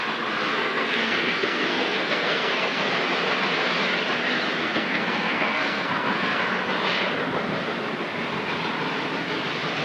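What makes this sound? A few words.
steam train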